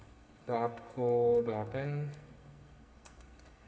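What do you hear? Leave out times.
Typing on a computer keyboard: a run of faint, quick key clicks as a web address is entered.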